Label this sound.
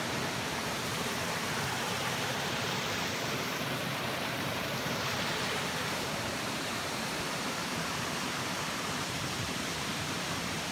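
waterfall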